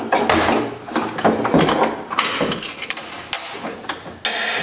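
Irregular clicks, knocks and rattling as a car door's inner carrier panel and its lock cable are handled and worked through the door.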